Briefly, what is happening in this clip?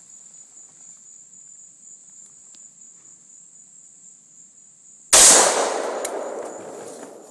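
Insects droning steadily as a continuous high buzz.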